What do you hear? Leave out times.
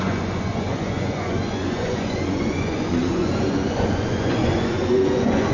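205-series electric commuter train pulling out of the station, its motor whine rising in pitch as it picks up speed.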